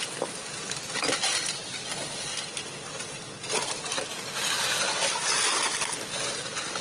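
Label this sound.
leaves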